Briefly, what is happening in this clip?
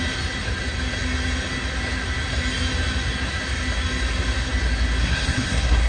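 Freight train of tank cars rolling past.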